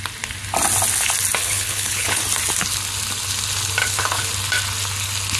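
Chopped onions hitting hot oil in a frying pan with garlic and green chillies: the sizzle jumps louder about half a second in as they go in, then keeps going with scattered clicks, over a steady low hum.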